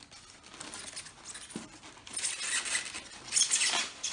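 Plastic quadcopter drone being worked out of its polystyrene foam packaging insert: rustling and scraping of the plastic body against the foam, with several louder bursts in the second half.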